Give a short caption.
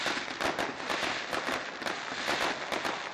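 Fireworks display: a dense, unbroken run of crackles and bangs as rockets launch and burst.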